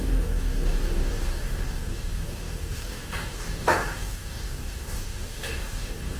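Light kitchen handling at a counter: a few small clicks and knocks and a brief scrape about three and a half seconds in, over a low steady hum.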